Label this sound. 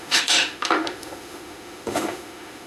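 hammer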